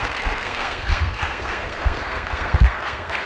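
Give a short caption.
Audience applauding.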